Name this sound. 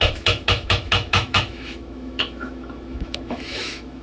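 measuring spoon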